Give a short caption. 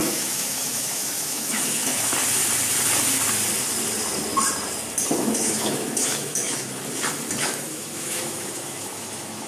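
Chopped tomato sizzling as it fries in hot oil and spices in a metal kadai.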